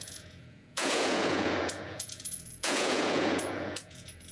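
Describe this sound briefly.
Sig Sauer M400 AR-15 pistol in 5.56 fired in slow, steady single shots inside an indoor range.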